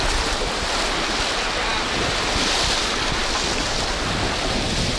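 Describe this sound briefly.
Shallow river water rushing and splashing around the legs of people wading through it, with wind buffeting the microphone.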